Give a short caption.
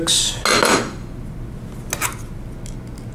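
Handling small metal parts and tools on a workbench: screws and a screwdriver clink and knock against metal.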